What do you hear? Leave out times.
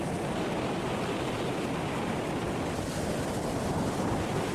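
Rough sea surf breaking and washing over the rocks of a breakwater, a steady unbroken rush, with wind buffeting the microphone.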